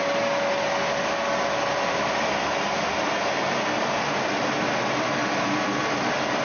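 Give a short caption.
Shop vac running steadily with a constant whine over a rush of air, pulling sawdust through its hose and a cyclone dust separator.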